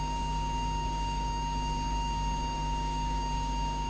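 Audio oscillator's steady test whistle at a single pitch near 1 kHz. It is the test signal fed into the CB transmitter while its AM modulation adjustment is checked. A faint mains hum lies underneath.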